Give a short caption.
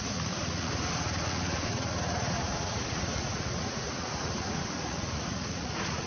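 Wind buffeting the microphone: a gusting, rumbling noise under a steady high hiss.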